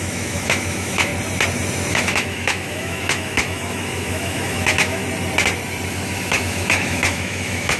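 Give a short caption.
Oxy-fuel gas cutting torch cutting steel: a steady hiss from the cutting jet with many sharp, irregular crackling pops as molten metal and sparks blow out of the cut.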